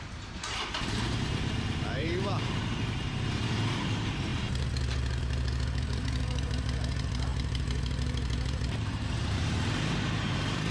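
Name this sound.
motorcycle engine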